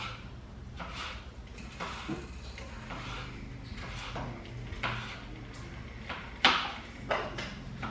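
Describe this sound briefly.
Kitchen knife cutting vegetables on a cutting board.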